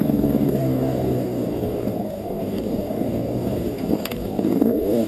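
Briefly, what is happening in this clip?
KTM dirt bike engine running with a muffled sound.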